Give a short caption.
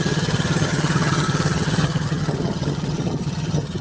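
7¼-inch gauge miniature locomotive running along a garden railway with a wagon loaded with sleepers, its small engine running steadily, with clicks and rattles from the wheels and the load.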